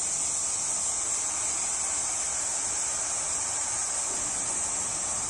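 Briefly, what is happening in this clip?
Jet airliner's engines on its landing roll, a steady hiss with a faint low hum.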